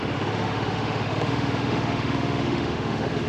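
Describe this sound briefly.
A utility vehicle's engine runs steadily at low speed while a herd of Kiko goats bleats.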